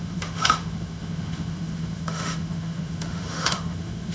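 A utensil scraping against a cooking pot in a few short strokes, over a steady low hum.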